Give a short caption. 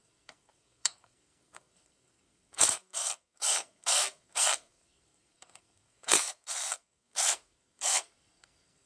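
Black+Decker cordless impact driver loosening cylinder-head bolts in short trigger pulls.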